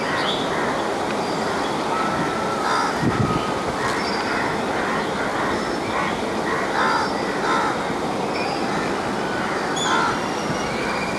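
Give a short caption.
Crows cawing repeatedly over a steady background hum.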